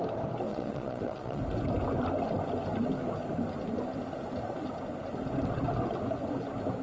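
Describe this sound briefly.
Scuba regulator heard underwater.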